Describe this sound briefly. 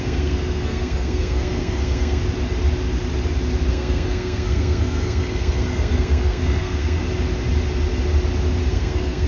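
Steady low rumble of a running vehicle with a constant hum, unchanging throughout.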